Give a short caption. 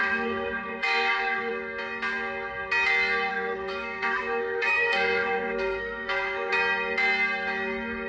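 Two swinging church bells ringing together to call to service.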